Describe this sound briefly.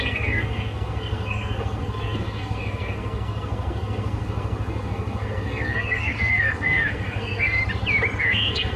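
Woodpecker drumming on a hollow wooden utility pole.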